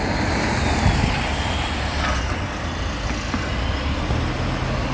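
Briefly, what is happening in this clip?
Steady low rumble of road traffic.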